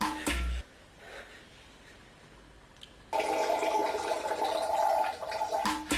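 A stream of liquid splashing into a toilet bowl, a man urinating: it starts suddenly about three seconds in, runs steadily with a ringing, pitched splash, and stops abruptly near the end. A short loud knock with a deep thud comes near the start and another just before the stream stops.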